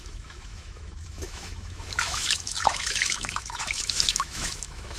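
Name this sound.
water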